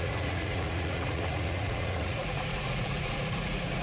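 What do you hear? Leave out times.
Evinrude 225 H.O. two-stroke V6 outboard running steadily under load while towing, over a constant rush of wake spray and wind.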